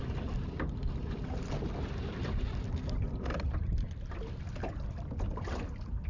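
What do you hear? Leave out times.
Wind rumbling on the microphone over water lapping against a jon boat's hull, with scattered small clicks and splashes.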